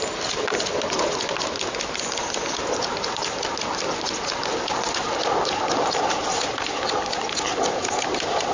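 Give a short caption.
Knife whittling points onto the split tines of a fresh-wood frog gig: dozens of short, irregular slicing cuts and scrapes, the wood coming off easily.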